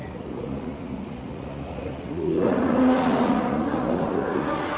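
A man's voice chanting a long, drawn-out prayer phrase. It starts about two seconds in and lasts about three seconds.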